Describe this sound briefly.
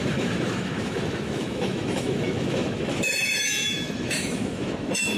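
Freight cars rolling past on jointed track: a steady rumble of steel wheels on rail with clickety-clack.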